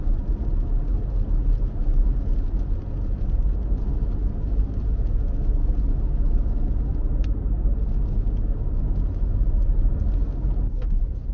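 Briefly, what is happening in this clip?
Steady low rumble of a car driving on a wet road, heard from inside the cabin, with a few faint ticks scattered through it.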